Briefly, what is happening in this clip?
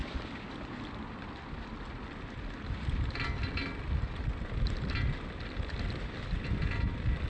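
Wind buffeting a phone's microphone over the steady rolling noise of riding along a brick-paved street.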